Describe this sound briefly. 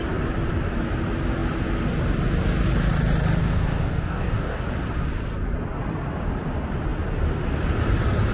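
Traffic noise heard from a moving vehicle: a steady rumble of engine and tyres on the road.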